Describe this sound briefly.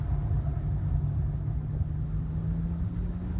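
2010 BMW 3 Series engine heard from inside the cabin under wind and road noise.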